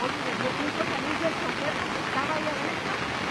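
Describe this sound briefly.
Steady hiss of rain and running water. Faint, indistinct voices come and go underneath.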